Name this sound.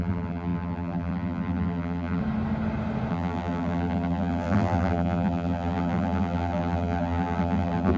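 excavator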